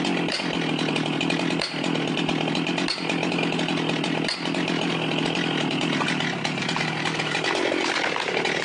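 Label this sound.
chainsaw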